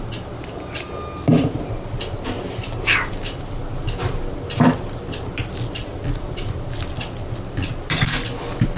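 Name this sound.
food mixing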